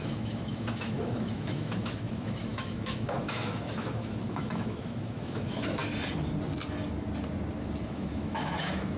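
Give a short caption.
Busy restaurant kitchen during service: frequent clinks and clatter of china plates, pans and cutlery being handled, over a steady low hum.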